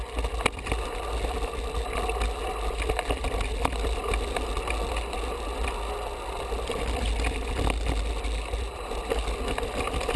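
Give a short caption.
Mountain bike rattling and clattering over a rocky, loose-stone trail, tyres crunching on the stones, with a steady deep wind rumble on the bike-mounted microphone and many small knocks throughout.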